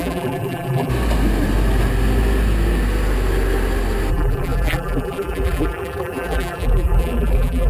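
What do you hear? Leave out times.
Lifted pickup truck's engine running at low revs as it crawls over rocks, its note shifting up and down in steps.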